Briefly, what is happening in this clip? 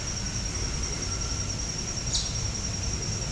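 A steady high-pitched insect drone throughout.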